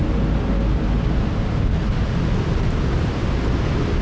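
Wind buffeting the microphone: a low, uneven rush of noise that flickers in loudness.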